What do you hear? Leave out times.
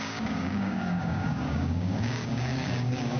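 Several demolition derby cars' engines revving, their pitch rising and falling continually and overlapping.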